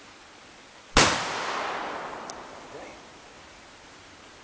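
Tripwire flashbang alarm going off about a second in: one sharp, very loud bang, then a hiss that fades away over about two and a half seconds.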